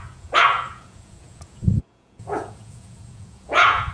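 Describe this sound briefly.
A dog barking.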